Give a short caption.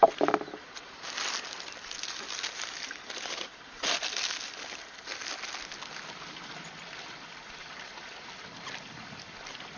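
A quick run of sharp clinks and knocks with a short ringing tone.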